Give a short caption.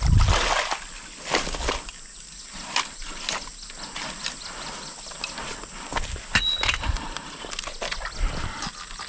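Water splashing and sloshing as a hooked fish is played in the shallows and brought toward a landing net, with irregular deep thumps and scattered sharp clicks.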